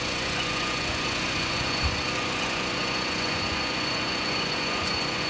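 A fire engine's diesel engine running steadily at idle at the fire scene, with a thin steady high whine over it.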